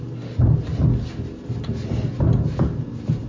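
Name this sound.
footsteps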